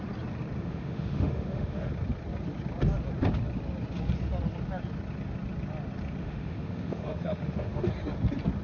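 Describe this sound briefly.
KrAZ Spartan armoured vehicle's engine running steadily as a low hum.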